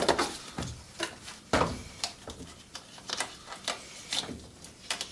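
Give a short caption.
Irregular plastic clicks and taps with fabric rustling as the channels on the lower edge of a lawnmower's mesh grass collector bag are worked and clipped over the bar of its plastic frame.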